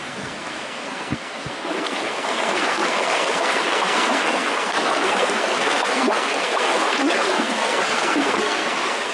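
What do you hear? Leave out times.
Shallow mountain trout stream running over rocks, a steady rush of water.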